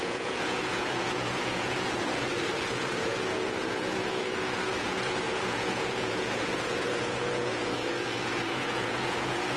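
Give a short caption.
Engines of small Maruti hatchback cars, with a motorcycle, running hard and revving as they circle the vertical wooden wall of a well-of-death ride. The engine note rises and falls steadily.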